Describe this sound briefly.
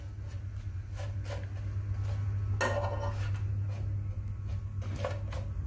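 Metal spoon clinking and scraping against a nonstick frying pan as sweet potato wedges are turned over.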